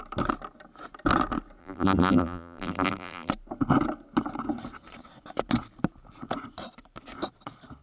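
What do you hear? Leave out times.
Footsteps going down stone steps, with knocks and rubbing from the small camera being carried.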